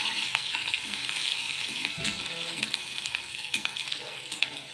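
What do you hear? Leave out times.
Potato cubes and green chillies sizzling in hot oil in a steel kadhai while a steel spatula stirs them, scraping and clinking against the pan.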